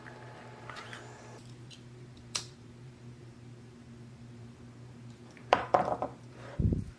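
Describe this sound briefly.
Hands handling a stitched leather wrap and a glass: scattered small clicks and rustles.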